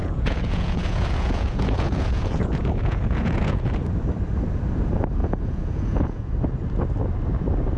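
Heavy wind buffeting the microphone of a camera held outside the window of a moving pickup, with the truck's driving and road noise underneath.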